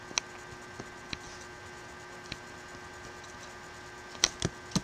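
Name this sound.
computer mouse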